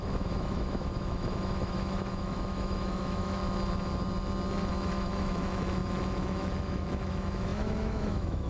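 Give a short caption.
DJI Phantom quadcopter's motors and propellers running steadily in a hover, heard loud and close from a camera mounted on the drone itself.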